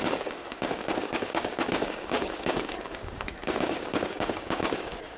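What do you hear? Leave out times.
Aerial fireworks bursting overhead: dense runs of rapid crackling pops that come in waves, with occasional louder single bangs.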